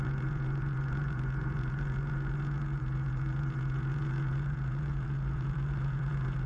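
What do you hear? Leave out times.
Helicopter engine and main rotor running steadily at high power, heard close up from a camera mounted on the helicopter's fuselage, with a strong steady low hum and no letup, as the aircraft prepares to lift off and lifts off among other Robinson helicopters.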